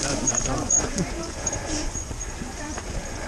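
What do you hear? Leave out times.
Steady footsteps of a walker on a soft dirt woodland path, close to the microphone, with other people talking quietly in the background.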